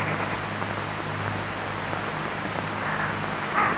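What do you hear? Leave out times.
Steady hiss and low hum of an old film soundtrack.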